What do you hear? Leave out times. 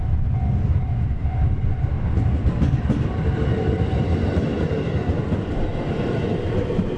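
A JR Hanwa Line electric commuter train runs past close by, its wheels rumbling and clacking over the rails, with a steady motor whine.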